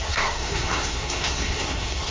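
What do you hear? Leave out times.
Water running steadily from a tap into a plastic bucket already full of water, with hands slapping and splashing in it.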